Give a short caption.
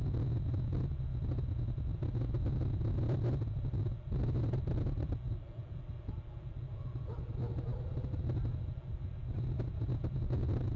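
Loud, low rumble that swells and dips irregularly in level.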